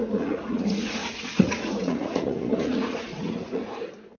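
Long metal ladle stirring wet masala with soya chunks in a large aluminium pot: continuous sloshing and scraping, with one sharp knock of the ladle on the pot about one and a half seconds in. It cuts off abruptly just before the end.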